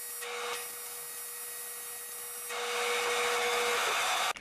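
TIG welding arc on an aluminum plate: a steady hissing buzz that cuts off suddenly about four and a half seconds in as the arc is stopped.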